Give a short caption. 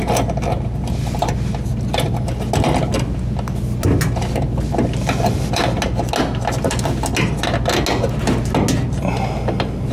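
Scattered small clicks and rustles from the hand-threading of a strain relief nut onto a dishwasher's metal junction box, with the power cord wires being handled against the sheet metal.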